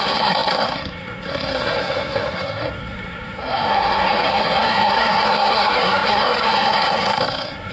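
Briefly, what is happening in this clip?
Proxxon PD 250/E mini lathe running with a steady motor hum.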